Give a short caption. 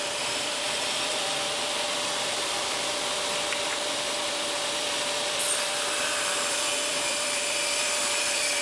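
Total TS5152542 10-inch table saw running with a steady, even whine while its blade cuts a wide wooden board fed along the fence, the rasp of the cut heard throughout.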